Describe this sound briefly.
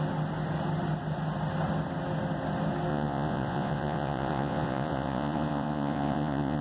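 Tugboat's diesel engines running hard under load as the tug pushes its propeller wash and holds a towline to a tanker: a loud, steady drone with a humming tone.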